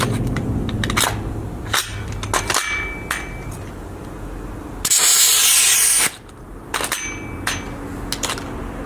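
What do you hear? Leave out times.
Gas blowback airsoft rifle failing to fire on a freezer-chilled green gas magazine.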